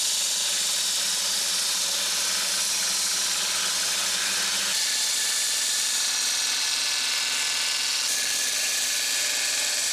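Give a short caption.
Belt grinder running with the edge of a firefighter's axe held against the abrasive belt: a steady grinding hiss of steel being sharpened, its tone changing several times. A couple of knocks come just before it settles in.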